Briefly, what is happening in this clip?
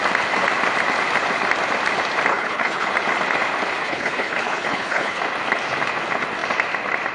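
Congregation applauding in a large vaulted church: many people clapping at once, held steady.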